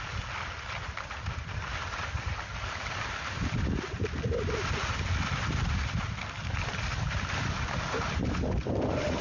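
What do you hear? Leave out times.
Wind rushing over the microphone of a skier's handheld camera, with the hiss of skis sliding on groomed snow, growing louder as the run picks up speed, with gusty rumbling surges.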